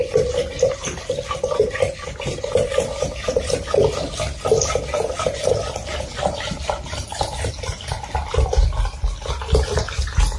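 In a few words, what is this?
liquid pouring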